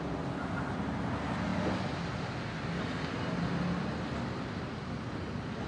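Steady road-traffic noise with a low engine hum running throughout.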